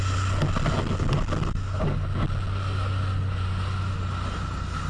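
Motorboat engine running steadily with a low, constant hum, with wind rushing over the microphone.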